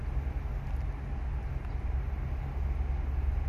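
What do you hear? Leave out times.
Wind buffeting the microphone: a steady, gusting low rumble with little else above it.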